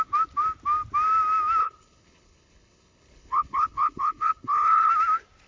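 A person whistling to call the dogs: two identical phrases a few seconds apart, each a run of five quick rising notes followed by a longer warbling note.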